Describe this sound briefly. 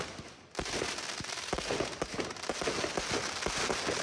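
Fireworks display: a dense, continuous crackle of many small pops, rain-like in texture, with louder shell bursts standing out throughout.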